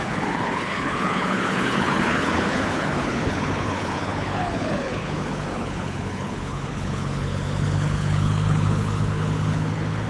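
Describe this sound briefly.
Steady urban road traffic noise.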